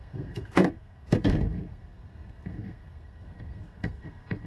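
Several sharp knocks of hard objects. The two loudest come about a second in, half a second apart, and smaller ones follow near the end.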